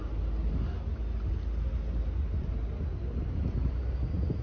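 Low, steady rumble of a moving boat, mixed with wind buffeting the phone's microphone. It gets louder just as it begins.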